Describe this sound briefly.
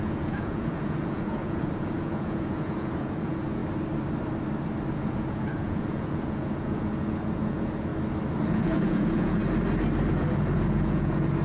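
Diesel city bus's engine running with road noise, heard from inside the bus.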